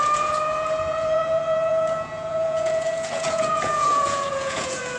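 A siren's slow, drawn-out wail: the pitch rises, holds steady for a few seconds, then slowly falls away. Faint knocks and crunches of brick debris from an excavator demolishing a building sound under it.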